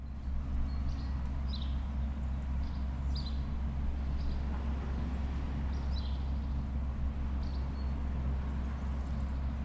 Rue des Roises, Piney, France - Parc autour du collège des Roises
Espace vert entourant le collège des Roises avec un petit court d'eau
16 January 2022, ~11:00